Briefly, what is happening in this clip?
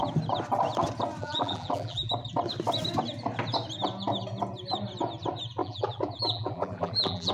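Newly hatched chicks peeping continuously, many short high peeps falling in pitch and overlapping, over a steady low hum.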